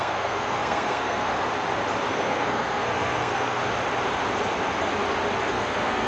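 Ocoee River rushing steadily over a rocky bed, an even, unbroken rush of water.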